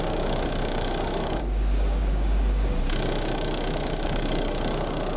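Truck's car-audio subwoofers playing a dubstep track at very high volume, heard close to the truck's front end: deep bass under a dense, rough buzz. A very deep bass note swells in about one and a half seconds in and drops out about a second later.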